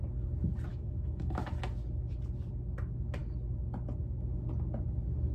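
Scattered light clicks and taps of a tablet in a folio case being picked up and handled, over a steady low room hum.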